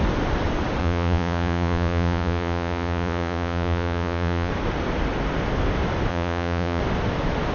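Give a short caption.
Sea surf washing onto a flat sandy beach, a steady hiss of breaking waves with wind on the microphone.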